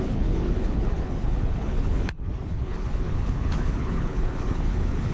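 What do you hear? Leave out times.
Street traffic with a truck passing close by.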